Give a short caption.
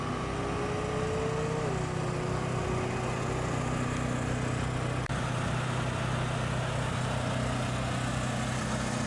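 Engine idling steadily, a low even hum under outdoor background noise.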